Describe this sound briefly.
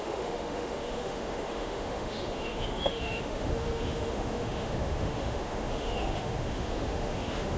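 Riverbank ambience: a steady rush of wind and flowing water, with small birds chirping now and then.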